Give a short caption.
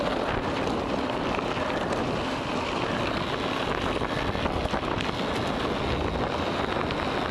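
Wind buffeting the microphone over the rumble of mountain-bike tyres on a dirt trail, with constant small rattles and bumps as the bike rides over the rough ground.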